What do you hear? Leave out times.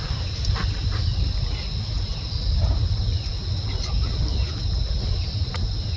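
Steady high insect drone in two close, even pitches, over a low rumble and scattered faint clicks and rustles.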